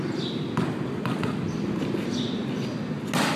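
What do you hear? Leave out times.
A volleyball bounced a few times on a concrete court, light thuds.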